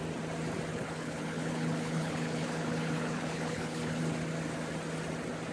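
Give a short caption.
Small boat's outboard motor running steadily at an even pitch under way, with water rushing along the hull.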